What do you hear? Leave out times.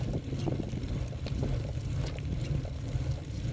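Steady low rumble of wind buffeting a bicycle-mounted camera's microphone, mixed with tyre noise on cracked asphalt while riding, with a few faint clicks.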